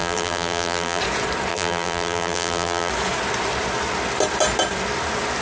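Sliced pork sizzling steadily in a stainless steel frying pan as it is stirred with tongs. About four and a half seconds in, three quick, sharp, ringing clacks of the tongs knocking against the pan.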